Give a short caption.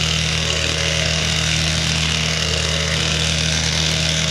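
Stihl hedge trimmer's small engine running at high throttle while cutting hedge.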